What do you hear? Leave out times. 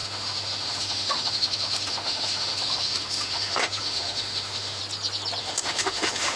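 A few sharp clicks and light knocks as wires and the TV chassis are handled.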